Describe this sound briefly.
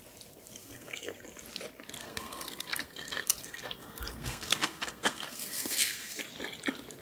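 Close-miked eating sounds: repeated bites, chewing and crunching of food.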